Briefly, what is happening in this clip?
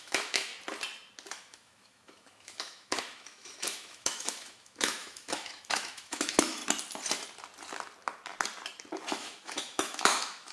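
Brittle plastic pieces of a kit model toy car cracking and crunching under the rubber lug soles of Timberland boots stomping and grinding on them. The sharp snaps come in dense clusters, one after another.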